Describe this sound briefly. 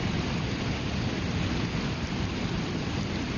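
Rainwater runoff from a night of heavy rain rushing down a gravel road, a steady even rushing.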